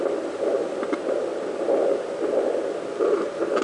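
Handheld fetal doppler (Sonotech Pro) playing an uneven, muffled whooshing noise through its speaker as the ultrasound probe is moved across the pregnant abdomen, away from the baby's heartbeat.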